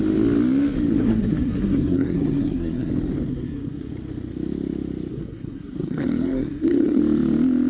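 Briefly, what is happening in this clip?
KTM dirt bike engine heard up close, revving up and down over and over as the throttle is opened and closed through the gears, with a few brief drops where it comes off the throttle.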